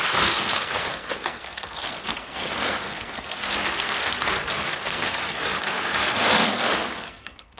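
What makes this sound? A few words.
packaging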